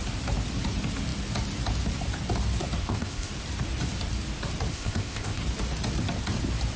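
Typing on a Dell laptop keyboard: quick, irregular key clicks over a steady hiss of rain.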